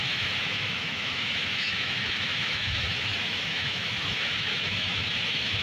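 Strong storm wind rushing through trees in a steady hiss, with wind rumbling on the microphone.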